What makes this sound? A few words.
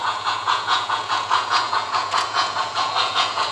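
model train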